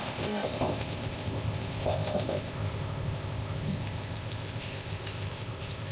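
Kimbap slices frying in a non-stick pan, sizzling steadily, with one short knock about two seconds in.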